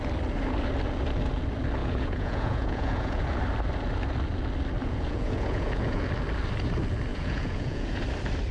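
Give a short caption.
Wind rushing over an action camera's microphone, with tyre and trail noise from a mountain bike being ridden along at speed and a few sharp knocks from bumps.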